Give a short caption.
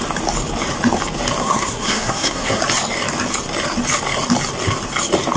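Wire balloon whisk beating cake batter in a plastic mixing bowl: quick, uneven clicks and scrapes of the wires against the bowl.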